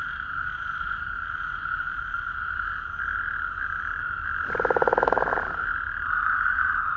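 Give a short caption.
Frogs calling in a wetland: a steady high chorus throughout.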